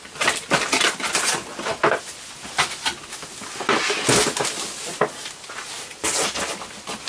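A boxed action figure's cardboard and plastic-window packaging being handled, with scattered rustles and light taps. A couple of sharper knocks come about three and a half seconds in, as the box is set down on a shelf.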